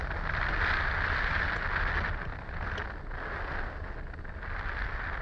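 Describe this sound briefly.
Wind rushing over the microphone of a camera mounted on a NorthWing Freedom hang glider in flight.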